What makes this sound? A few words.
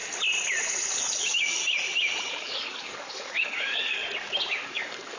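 engine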